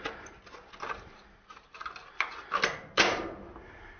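A few scattered knocks and clicks, the loudest about three seconds in, with a short ring after it.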